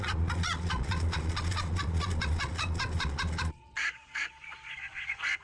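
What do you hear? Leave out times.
Geese and ducks calling in rapid runs of honks and quacks.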